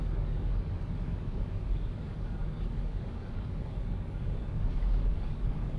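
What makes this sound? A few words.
car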